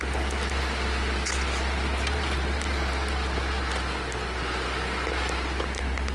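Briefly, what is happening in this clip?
Toyota truck's engine running while driving off-road, heard from on board.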